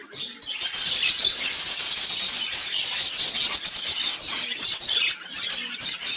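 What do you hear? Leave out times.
Caged budgerigars chattering: a dense run of high, scratchy chirps and warbles.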